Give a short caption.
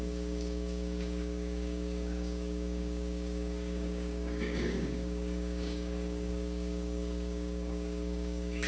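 Steady electrical mains hum.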